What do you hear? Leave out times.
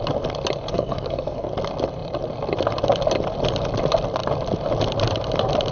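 Bicycle rolling over a dirt and gravel trail, tyre crunch and steady rattling of the bike and mount picked up by a bike-mounted camera.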